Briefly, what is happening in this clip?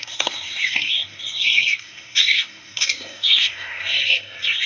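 A flock of small parrots, lovebirds and budgerigars, chirping and chattering nonstop in shrill, overlapping calls.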